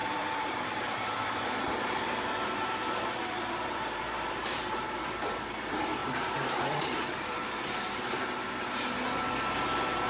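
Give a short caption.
A delivery truck's engine and loader crane hydraulics running as a bulk bag of stone is lifted off, a steady mechanical whine with a few clanks and knocks.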